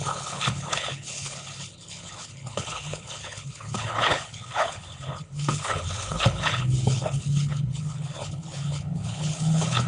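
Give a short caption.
Red spatula stirring a dry flour mix in a metal basin: irregular scraping, crunching strokes against the flour and the basin. A steady low hum runs underneath.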